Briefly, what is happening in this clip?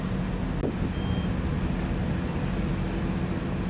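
Fire engine's diesel engine running steadily: a low rumble with a constant hum.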